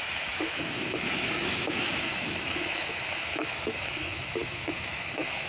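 Tomatoes, shallots and garlic sizzling in hot oil in a clay pot, a steady hiss, with scattered sharp clicks of a metal slotted spatula stirring against the pot.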